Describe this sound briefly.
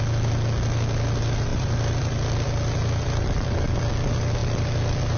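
ATV engine running steadily and loud at an even pitch, with no revving or change in speed.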